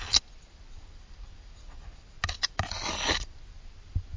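A rock climber's hands and body scraping and rubbing against the rock face in short spells while moving up, with a couple of soft knocks near the end.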